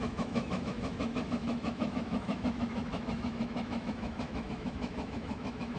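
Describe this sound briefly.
Steam locomotive hauling a train of coaches past at speed: a fast, steady rhythm of exhaust beats and wheel clatter.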